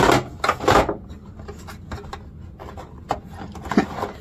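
Plastic toy playset parts handled and slid into place: a loud clatter at the start and a sharp knock about a second in, then light scattered clicks and rubs.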